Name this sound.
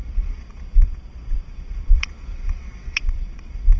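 camera housing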